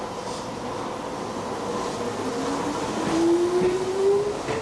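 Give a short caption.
Keisei electric commuter train pulling away and gathering speed.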